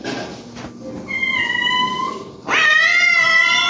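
Domestic cat meowing twice: a shorter meow about a second in, then a longer, louder meow from about two and a half seconds in that lasts until near the end.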